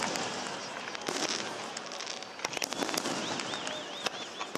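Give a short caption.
Fireworks display: aerial shells bursting in quick, dense succession, with continuous crackling between the bangs.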